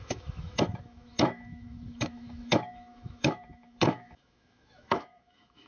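A blade chopping down onto wood: about nine sharp strokes at an uneven pace of roughly one every half second, the last one after a short pause.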